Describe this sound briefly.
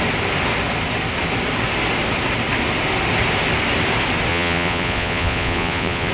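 Steady rain falling: an even hiss of rain on lawn and water, with a few single drops ticking now and then.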